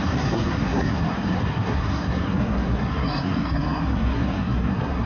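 Class 377 Electrostar electric multiple unit pulling out along the platform: a steady running noise of wheels and bogies on the track, with a few faint clicks.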